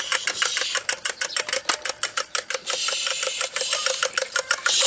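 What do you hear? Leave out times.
Battery-operated Doraemon drummer toy running: its small motor whirs while the drumsticks tap the toy drum in a rapid, even beat.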